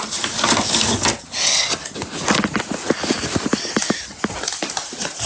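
Close rustling and crinkling handling noise with many scattered light clicks and taps, as plush toys and the filming phone are moved about by hand.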